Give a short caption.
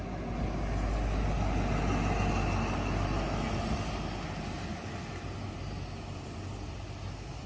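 A GWR InterCity 125 High Speed Train passing at speed.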